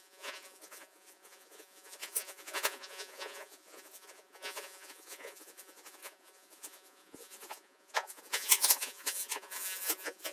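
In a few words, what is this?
veneer gluing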